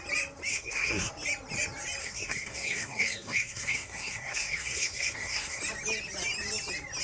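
Chicks and ducklings peeping together: many quick, high, overlapping peeps with no break.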